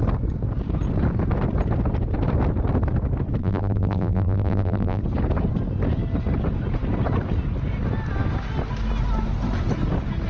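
Wind buffeting the microphone over the low road rumble of a van driving along a mountain road, with frequent small knocks and rattles from the rough surface.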